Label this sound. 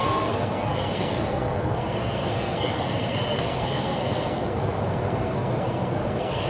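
outdoor ambience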